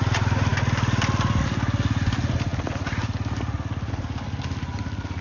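Motorbike engine running steadily, a low rapid pulsing rumble that eases off a little near the end.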